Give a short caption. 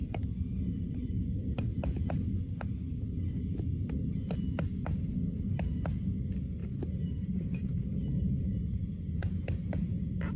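Wood being worked by hand with a blade: irregular sharp taps and scraping, over a low steady rumble.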